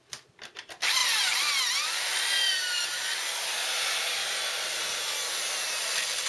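Electric drill starting about a second in and boring through the cast aluminium casing of a Suzuki Bandit's clutch slave cylinder: a steady cutting noise with a thin whine that dips and rises in pitch as the bit bites. It is drilling a hole to take a through-bolt in place of a fixing screw whose threads are stripped. A few light handling clicks come before it starts.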